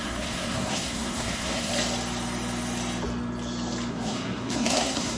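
Water running steadily from a tap into a sink, with a constant low hum underneath.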